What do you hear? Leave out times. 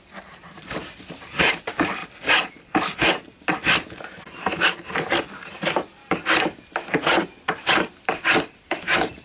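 Wooden hand plane shaving a wooden handle blank.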